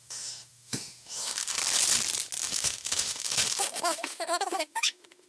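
Clear plastic bag crinkling as a foam squishy toy is pulled out of it and the bag is lifted. The crinkling is loudest about two seconds in.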